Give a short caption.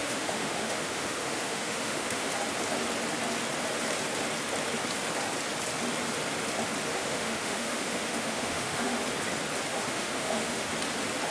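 Heavy rain falling steadily: a dense, even hiss, with a few slightly louder single drop hits now and then.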